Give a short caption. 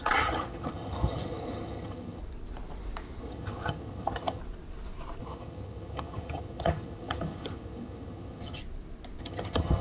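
Hands handling a USB-C power cable and a USB meter at an opened laptop: scattered sharp clicks and small knocks with light scraping and rubbing.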